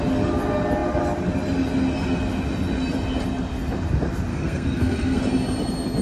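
Passenger cars of a train rolling past close by: a steady, loud rumble of steel wheels on the rails with occasional knocks, and a held pitched tone running through much of it.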